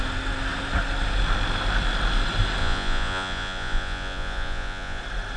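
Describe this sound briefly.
Motor vehicle engine running steadily on the move, its note wavering a little, under a heavy rumble of wind on the microphone.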